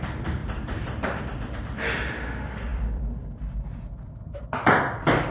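Table tennis ball clicking and tapping on the table and paddle, with two louder sharp knocks near the end.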